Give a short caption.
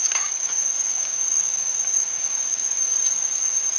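A steady high-pitched insect drone in the forest.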